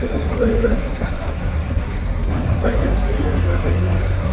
Zhongshan S. Rd., Zhongzheng Dist., Taipei City - Protest
Civic groups are speeches, Traffic Noise, Sony PCM D50 + Soundman OKM II